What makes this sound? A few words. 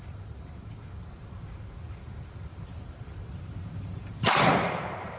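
pistol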